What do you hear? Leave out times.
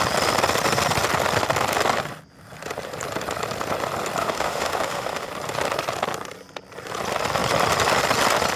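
RC drift car's tyres scraping and sliding over rough, gritty ground, picked up by a camera mounted on the car.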